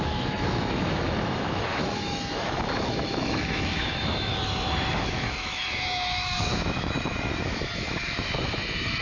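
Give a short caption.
ZipRider zipline trolley running along its steel cable: a thin whine that falls slowly in pitch through the ride, under loud wind rushing over the microphone that rises and dips.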